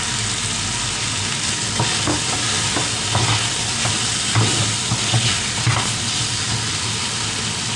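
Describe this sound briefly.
Chicken breast and meat frying in a wok with a steady sizzle, stirred with a wooden spatula that scrapes and knocks against the pan now and then.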